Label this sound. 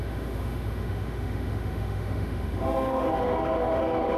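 train horn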